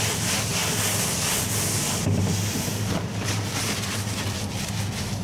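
Shop rag rubbing briskly over a motorcycle fork lower leg as it is wiped clean, then a single knock about two seconds in as the leg is set down on the workbench.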